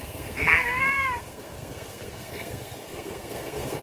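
A cat meowing once, a single rising-then-falling call about a second in.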